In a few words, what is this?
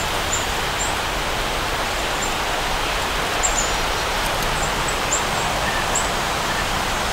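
wind, birds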